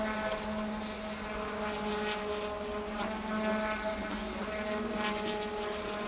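Racing car engines droning steadily, with several held pitches that shift a little as the engines change speed. No single car passes close by.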